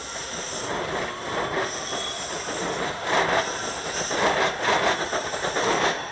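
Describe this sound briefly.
WMATA Kawasaki 7000-series Metrorail train departing.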